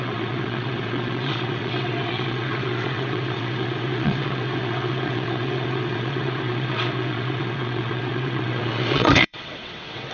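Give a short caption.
Small CD-drive DC motor belt-driving a metal flywheel pulley, running with a steady low hum.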